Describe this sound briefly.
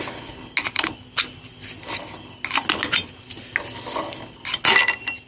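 Steel G0602 lathe spindle and its tapered roller bearing being handled: irregular metallic clicks and clinks.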